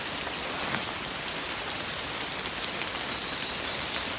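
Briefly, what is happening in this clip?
Light rain falling, with scattered drops ticking on leaves and gravel.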